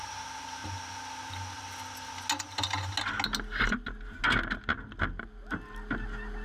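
LS3 V8 of a Formula Offroad car running steadily at low revs, heard from inside the cockpit. A run of sharp knocks and rattles comes from about two and a half to five and a half seconds in.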